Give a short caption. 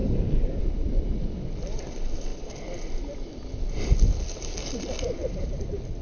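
Wind rushing over a body-worn camera's microphone in repeated swells as a rope jumper swings back and forth on the rope after the jump, loudest each time the swing passes through its lowest point.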